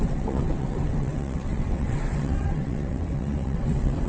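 Steady low rumble of a moving vehicle's engine and tyres, heard from inside the cabin while driving along a town street.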